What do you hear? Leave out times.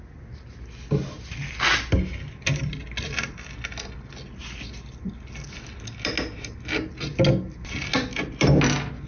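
Charred wooden skateboard deck handled by gloved hands: irregular rubbing and knocking of the burnt wood against a wooden workbench.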